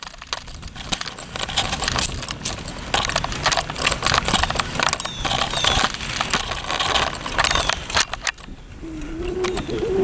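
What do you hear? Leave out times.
Wind rumbling on the microphone with sharp clicks and rattles from a handheld camera on a moving bicycle.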